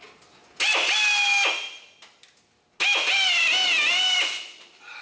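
Handheld air drill whining in two short runs as it drives self-drilling tech screws through overlapping sheet-metal floor panels. The second run is longer and its pitch sags under load.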